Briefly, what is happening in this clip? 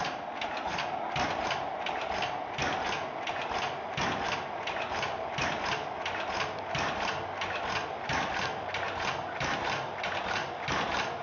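Antique Blaisdell engine-compressor, a horizontal machine with twin flywheels, running steadily.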